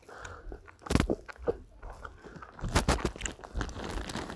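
Gummy candy being chewed right at the microphone: irregular chewing clicks and mouth noises, loudest about a second in and again around two and a half seconds in.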